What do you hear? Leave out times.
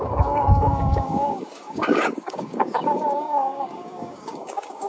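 Game roosters crowing several times.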